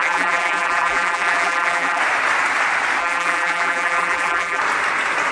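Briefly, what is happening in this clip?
Audience applauding steadily in a large church, many hands clapping without a break.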